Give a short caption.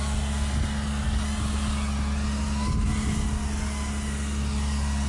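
Bark blower truck's engine and blower running at a steady speed, a constant low drone, with a fainter higher whine that rises and falls. A few dull thumps.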